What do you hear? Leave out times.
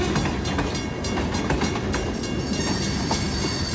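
Freight train of boxcars rolling past close by: a steady rumble of steel wheels on rail with clacking over the joints, and brief high squeals a few times.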